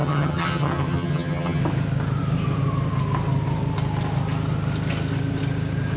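Engine oil pouring and dripping into a drain pan under the car, with scattered light clicks. Beneath it runs a steady low hum, and a faint tone slowly falls and then rises again.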